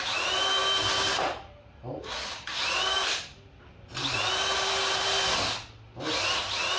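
Cordless drill running in four short bursts, each a second or so, its motor whine rising in pitch as it spins up. It is fastening the corner of a 2x6 rim-joist frame.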